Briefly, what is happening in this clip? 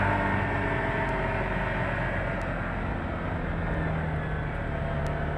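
Four-wheeler engine running as it is driven across a rough grass field.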